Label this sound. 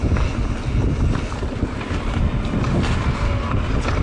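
mountain bike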